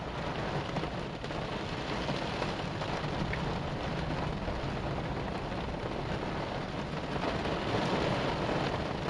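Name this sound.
rain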